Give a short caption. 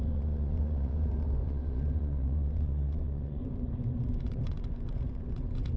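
Steady drone of a Mitsubishi Fuso Aero Ace diesel coach's engine and tyres, heard from inside the passenger cabin at expressway speed.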